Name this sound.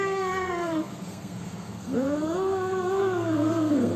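cat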